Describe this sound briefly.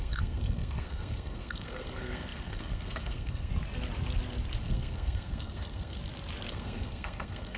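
Sea water moving and splashing around concrete pier pilings under a steady low rumble, with faint voices in the background.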